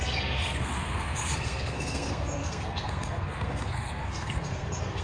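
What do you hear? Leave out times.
Backyard hens foraging, giving occasional soft clucks, with scattered brief high chirps and a steady low rumble underneath.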